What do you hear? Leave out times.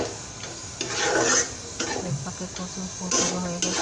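A spatula stirring food frying in oil in a metal pan, scraping the pan in repeated strokes, with a light sizzle.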